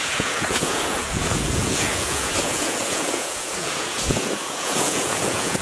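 Snowboards sliding over packed snow with wind on the microphone: a steady rushing hiss, broken by a few short knocks.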